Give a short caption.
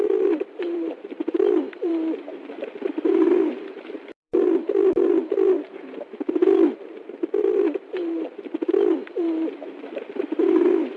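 Pigeon cooing.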